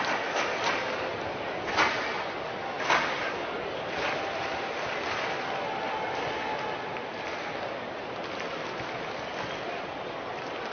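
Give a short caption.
Ballpark crowd ambience.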